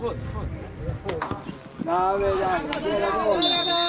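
Shouted calls from players and the bench carrying across a soccer pitch during a match. There are two sharp knocks a little over a second in, and a short, steady high whistle near the end.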